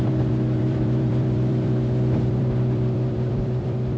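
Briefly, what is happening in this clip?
Outboard motor of a small aluminium boat running at a steady cruising speed, a constant engine hum over the rush of water and wind.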